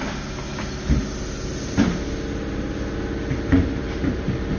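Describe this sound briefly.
Metal tools clinking and knocking during a tyre puncture repair.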